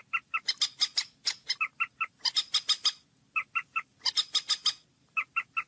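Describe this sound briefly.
Moorhen calling: repeated quick runs of short, sharp, high notes, a few at a time.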